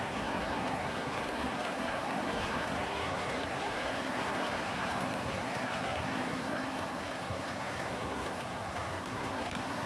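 HO scale model train rolling along the track: a steady rushing of wheels on rail, with faint scattered clicks and one sharper click near the end.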